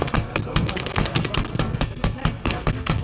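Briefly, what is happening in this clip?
Paintball markers firing throughout.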